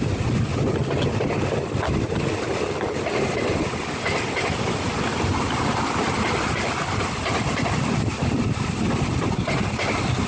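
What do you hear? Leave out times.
TransPennine Express Class 397 electric multiple unit running past, a steady rumble, with wind buffeting the microphone.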